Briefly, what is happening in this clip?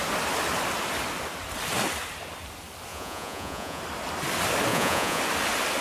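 Ocean surf.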